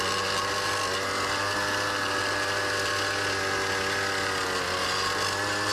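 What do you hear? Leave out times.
Small gasoline mini tiller's engine running under load as its tines churn weedy soil.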